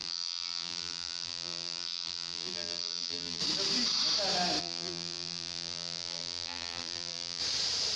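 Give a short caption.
CO2 fire extinguishers discharging: a steady, high-pitched hiss of gas escaping as the cylinders are emptied out.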